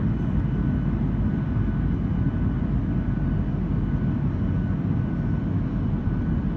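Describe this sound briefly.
Steady drone of a Boeing 737-800's CFM56-7B turbofan engines and airflow, heard inside the passenger cabin.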